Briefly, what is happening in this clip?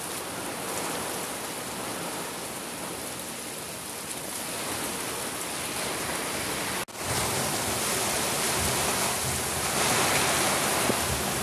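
Heavy tropical downpour pouring onto a sailboat's deck as a steady hiss.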